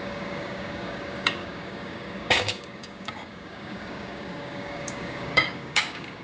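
Stainless-steel pot lids and cookware being handled, clinking sharply against the pots several times. The loudest are a quick double clink about two seconds in and two more around five and five and a half seconds in. A steady hum runs underneath.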